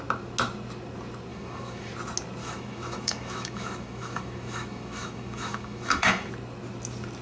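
Small screwdriver working the slotted screws of a Bolex D8L 8mm camera's footage counter cover: faint scraping ticks, with a few sharp metallic clicks, the loudest about two-thirds of the way through.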